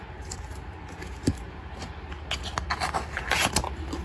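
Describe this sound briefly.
Clear plastic photocard sleeves being handled: small ticks and clicks as sleeved cards are picked up and stacked.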